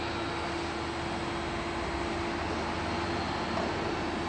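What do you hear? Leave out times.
Diesel engines of several farm tractors running steadily as they drive over a silage clamp to compact the chopped grass.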